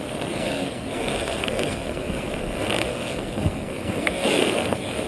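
Wind buffeting a head-mounted camera's microphone: an even, steady noise with a few faint knocks.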